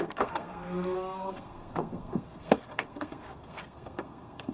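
BMW E46 M3 trunk latch releasing with a loud click, and the lid swinging up with a brief pitched groan. This is followed by a string of sharp plastic clicks and pops as the trim clips holding the trunk-lid liner are pried out.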